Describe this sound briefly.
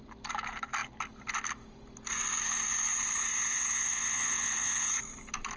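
Small screwdriver and plastic parts of a Trackmaster Diesel 10 toy engine clicking and scraping as its body is screwed back together.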